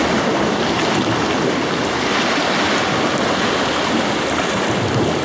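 Steady, even outdoor hiss of wind and sea.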